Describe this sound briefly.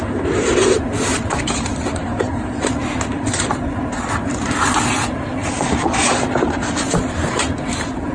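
Heavy painted paper of a concertina art journal rustling and crinkling as hands unfold and press its pages flat, with scattered soft rubs and clicks. A steady low hum runs underneath.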